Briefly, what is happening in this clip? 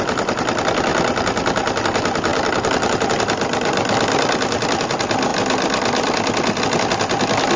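Brother Innovis NV1250 embroidery machine stitching a quilting pattern through a quilt in its hoop: a steady, rapid clatter of needle strokes.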